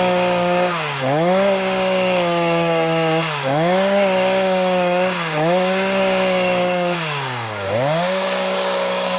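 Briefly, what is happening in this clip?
Stihl Farm Boss two-stroke chainsaw revving hard over and over as it carves wood.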